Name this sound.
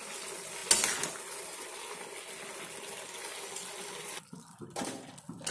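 frying food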